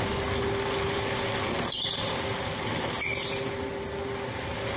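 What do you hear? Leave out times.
Industrial LDPE film shredder running under load, its cutter shafts tearing through plastic sacks: a steady mechanical run with a wavering hum and many sharp crackles and squeals as the film rips.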